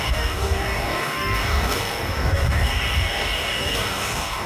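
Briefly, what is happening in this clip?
Electric hair clippers buzzing steadily as they cut a man's hair short, with a few low thumps of handling.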